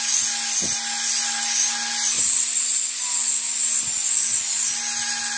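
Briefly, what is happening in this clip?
Handheld grinder spinning a white abrasive disc against a steel katana blade to sharpen it: a steady motor hum under a hissing grind of the disc on the steel.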